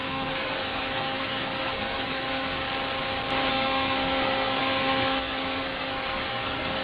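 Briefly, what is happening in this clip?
Steady electrical hum over hiss, typical of the audio track of an analog FPV video link: a low buzz with a few fixed overtones that holds one pitch throughout.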